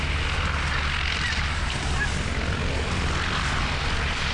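Distant light propeller aircraft engine droning over a strong, steady low rumble.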